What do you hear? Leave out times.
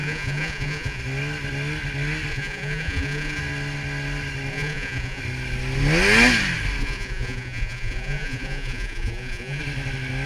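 Polaris snowmobile engine running at steady throttle while riding through deep snow.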